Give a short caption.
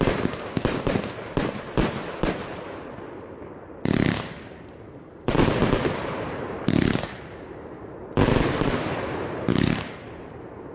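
Midnight Wolf 200-shot firework cake firing.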